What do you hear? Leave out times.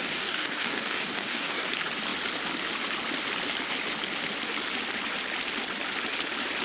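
Hand-thrown stoneware urn fountain running: water flowing down the glazed sides of the vessel and splashing into the pond, a steady rushing splash.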